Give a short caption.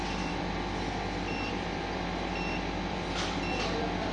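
Refrigerated centrifuge running with a steady hum.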